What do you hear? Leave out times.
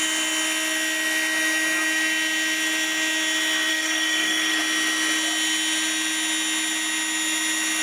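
High-speed spindle of an 8' x 4' rack-and-pinion CNC router running steadily, a whine of several steady pitches over the noise of its cutter routing grooves through a wooden board.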